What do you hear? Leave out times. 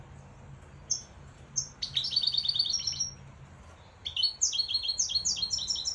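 A caged finch singing.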